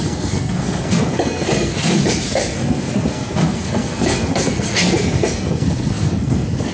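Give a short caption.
Container freight train's flat wagons rolling past close by: a steady rumble of steel wheels with clickety-clack over the rail joints, and now and then short high-pitched bursts of wheel noise.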